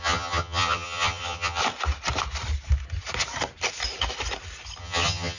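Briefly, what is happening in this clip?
Clear plastic packaging bags crinkling and rustling as they are handled, with light clicks and scrapes from a small cardboard box being closed.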